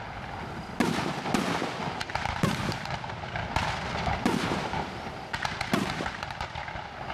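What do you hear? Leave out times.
Fireworks display: a dense barrage of bangs and crackles from bursting aerial shells and rising shots.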